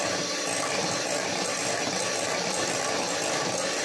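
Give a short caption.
Hand-held electric mixer running steadily, its beaters working a freshly added egg into cream cheese batter in a glass bowl.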